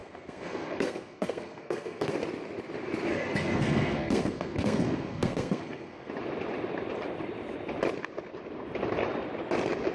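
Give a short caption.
Many fireworks going off: frequent sharp bangs at irregular intervals over a constant background of crackling and more distant explosions.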